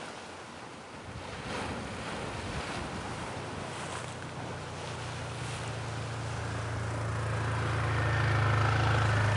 You decided to go for a walk along the seaside via Riba Nemesi LLorens. At Punta des Baluard, it is a tight hairpin bend and there is no pavement. So here is your choice: either you get splashed by the sea that is hitting and copiously washing the street, or crashed by the many vehicles - cars and above all scooters and quads - that noisily run through the town.